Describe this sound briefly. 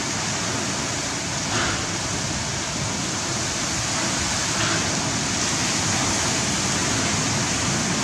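Super cyclone Amphan's storm-force wind and very heavy rain: a loud, steady rush of wind-driven rain.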